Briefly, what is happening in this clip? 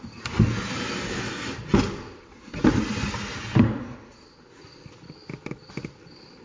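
Wooden cabinet drawers pulled open and pushed shut by hand, several times over.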